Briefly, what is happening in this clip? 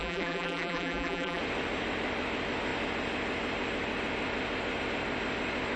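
Diesel engine of a RENFE Series 597 TER train running steadily: a loud, even drone that does not change, with the unit standing ready for workshop tests.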